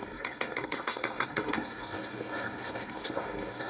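A quick patter of about ten sharp taps over a second and a half, about a second in: Rhodesian Ridgeback puppies' claws and paws scrabbling on the taut fabric of a raised mesh dog cot as they play.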